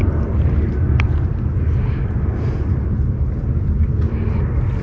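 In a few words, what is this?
engine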